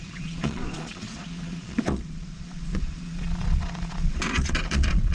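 A small motor on a fishing boat hums steadily and stops about four and a half seconds in. Scattered clicks and knocks come from the rod, reel and a caught fish being handled. Near the end a quick run of rattling clicks comes with a rising rush of wind on the microphone.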